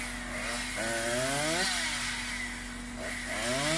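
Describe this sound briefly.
Chainsaw revved up and down in short bursts, about four rises and falls in each of two spells.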